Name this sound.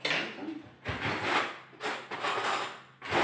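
spoon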